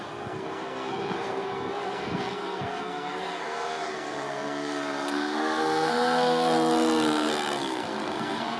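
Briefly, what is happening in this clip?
Twin-engine propeller plane making low flypasts.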